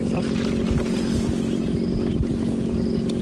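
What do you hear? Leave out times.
A steady low purring drone throughout.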